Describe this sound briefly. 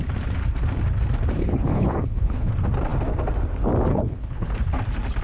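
Wind buffeting the microphone over the rumble of a Pivot Shuttle LT electric mountain bike riding fast down dirt singletrack, with tyres on dirt and a running clatter of knocks and rattles from the bike over roots and bumps.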